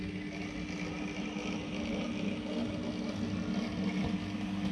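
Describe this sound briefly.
OO gauge model locomotive running along the track: a steady electric motor hum with wheel-on-rail rumble that grows gradually louder as it approaches.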